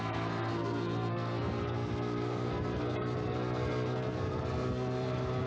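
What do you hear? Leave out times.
2012 Yamaha underbone motorcycle's engine running under way at cruising speed, with wind rushing over the microphone.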